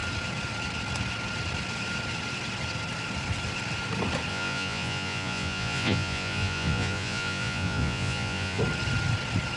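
Car engine running at low speed as the car rolls slowly along a wooded dirt track, an uneven low rumble under steady hiss and a thin high hum, with a sharp click about six seconds in.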